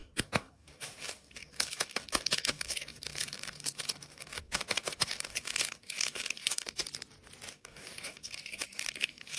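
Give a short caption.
Plastic candy-bar wrappers being handled close up: crinkling, rustling and tearing as they are peeled open.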